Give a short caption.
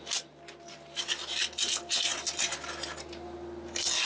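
Masking tape being peeled off bare wooden boards and crumpled in the hands.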